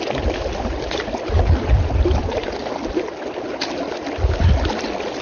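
Shallow glacial meltwater stream running over stones, with water splashing and dribbling from cupped hands as it is scooped up and drunk. There are a couple of small splashes and a few low rumbles.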